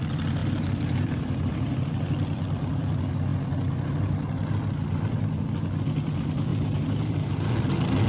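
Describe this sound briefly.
Supercharged V8 engine of a front-engine dragster idling steadily.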